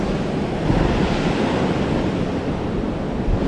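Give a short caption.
Wind buffeting the microphone.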